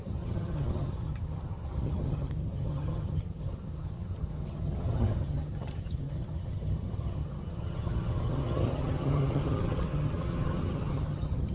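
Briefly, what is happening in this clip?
Toyota 1UZ 4.0-litre V8 in a Nissan 240SX, heard from inside the cabin, revving up and down over and over as the car is driven hard through a drift run.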